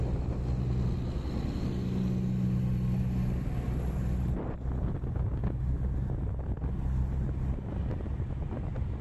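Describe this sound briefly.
Motorcycle engine running at road speed, with wind buffeting the microphone.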